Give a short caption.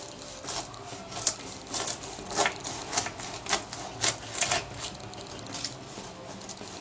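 A knife slicing through a freshly baked spiral börek of rolled yufka pastry in a round metal tray.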